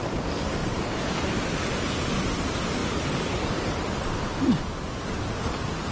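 Steady, unbroken rush of a rain-swollen mountain stream running under a footbridge. About three-quarters of the way through there is one brief falling squeak.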